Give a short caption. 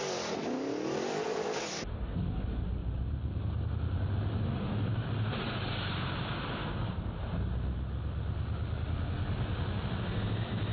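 The engine of an 1800-horsepower sand buggy revving hard.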